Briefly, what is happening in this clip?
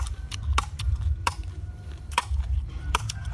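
Machete chopping and shaving the husk and shell of young green coconuts: a string of sharp, irregular chops and cracks over a steady low rumble.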